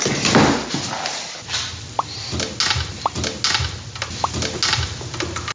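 Jet ski seat handled and lifted off, then a wrench fitting spark plugs into the engine: a run of sharp metal clicks and knocks with a few short rising squeaks. It stops abruptly near the end, leaving only a few faint clicks.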